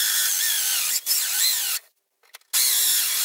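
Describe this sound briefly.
Electric drill driving a cheap hole saw through the sheet-metal front guard of a Ford Courier, a steady high-pitched cutting and grinding.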